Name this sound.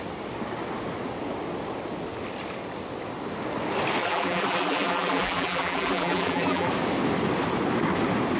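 ocean waves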